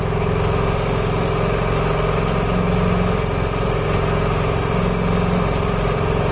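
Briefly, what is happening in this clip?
Engine of a towable drum plaster mixer running steadily at a constant speed, a continuous even hum that does not change.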